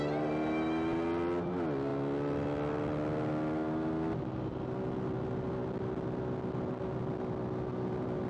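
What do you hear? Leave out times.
Suzuki Raider R150 motorcycle engine pulling under way.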